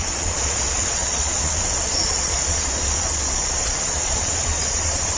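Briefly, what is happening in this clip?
Steady high-pitched insect chorus, one unbroken drone, with a low rumble underneath.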